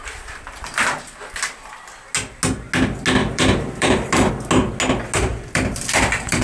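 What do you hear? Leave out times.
Hammer blows on a plastered brick wall: a couple of separate knocks.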